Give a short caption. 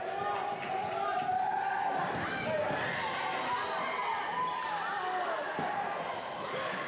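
A basketball bouncing on a hardwood gym floor during play, under constant overlapping voices of players and spectators echoing in a large hall.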